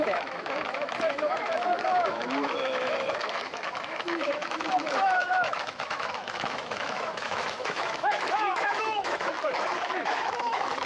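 Crowd of spectators shouting and calling while Camargue horses' hooves clatter on tarmac and people run alongside, giving a dense run of sharp clicks under the voices.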